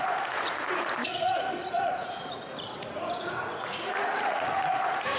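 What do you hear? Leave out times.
Live basketball court sound: a ball bouncing on the hardwood floor, sneakers squeaking in short chirps, and scattered players' voices.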